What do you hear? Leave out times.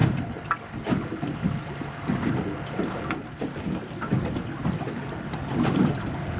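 Wind buffeting the microphone in uneven gusts, with scattered light knocks.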